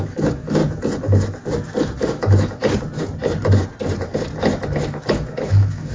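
Hand screwdriver turning a window motor mounting screw into a truck's steel inner door panel: light clicking and rubbing with each turn, and a soft low thump about every second and a quarter.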